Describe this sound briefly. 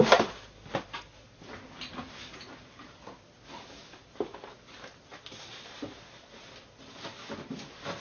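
Cardboard shipping case being opened by hand and shrink-wrapped hobby boxes of trading cards slid out and set down in a stack on the table: irregular scrapes and rustles of cardboard and plastic wrap with sharp taps, coming in a few louder clusters.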